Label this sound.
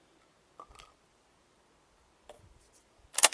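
shotgun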